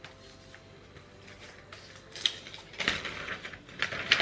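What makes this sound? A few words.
packaging wrap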